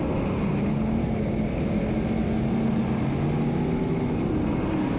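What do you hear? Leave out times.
Sportsman modified dirt race car's V8 engine heard from an onboard camera, revving up and easing off in a repeating cycle as the car laps the oval, with heavy rumble on the microphone.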